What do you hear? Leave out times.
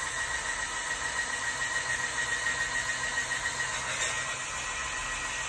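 Handheld electric drill running in four runs with short stops between them, a steady whine, as it drills out the pins holding a plastic circuit breaker's case together. Sharp clicks come in the pauses.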